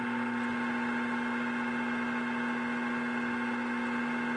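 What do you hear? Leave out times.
Grizzly G0704 milling machine spindle starting up.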